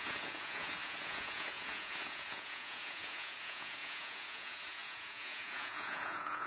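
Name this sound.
rocket motor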